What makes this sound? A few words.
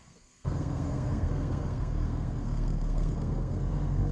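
boat engine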